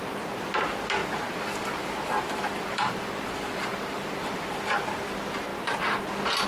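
Scattered light clicks and knocks of an aluminium table plate being handled and seated in an aluminium-extrusion 3D printer frame. Two taps come about a second in, the sharpest about three seconds in, and a quick cluster near the end.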